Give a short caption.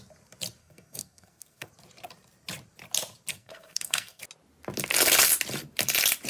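Slime being pressed and kneaded by hand, a dense run of sticky crackles and small air-bubble pops.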